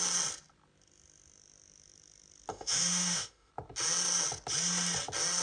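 Hobby servo motor sliding a 3D-printed rack-and-pinion door bolt, whirring in short bursts of about half a second, each rising and falling in pitch. There is one burst at the start, then a quick run of four from about two and a half seconds in as the lock's push button is pressed again and again, with a faint high whine and a click in the gap before the run.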